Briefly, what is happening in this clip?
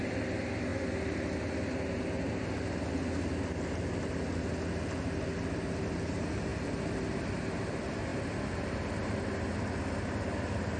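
Vintage self-propelled combine harvesters running steadily while cutting and threshing.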